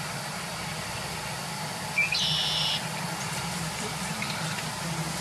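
A bird gives a single buzzy, high call about half a second long, some two and a half seconds in, over a steady low hum.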